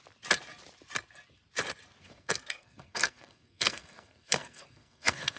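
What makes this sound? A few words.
chopping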